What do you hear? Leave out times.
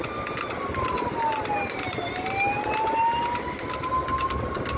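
A siren wailing, its pitch sliding slowly up and down in long sweeps, over steady wind and road rumble with frequent crackling buffets on the microphone.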